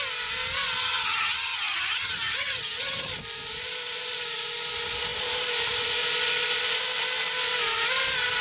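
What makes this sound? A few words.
drone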